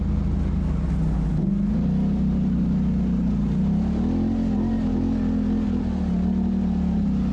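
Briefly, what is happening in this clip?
Polaris Sportsman ATV's parallel-twin engine running under way, its pitch rising and falling with the throttle.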